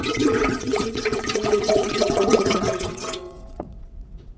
Sound effects > Objects / House appliances
pouring water from plastic bottle in metal container
Pouring down a lot of water from a plastic PET bottle into an old metal kettle. Recorded with Zoom H2.
metal, container, water, pouring, liquid